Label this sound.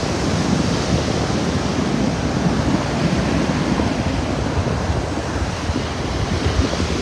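ocean surf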